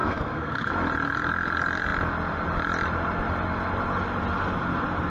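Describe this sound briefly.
Quad bike (ATV) engine running while riding along a dirt trail, its revs rising and falling with the throttle.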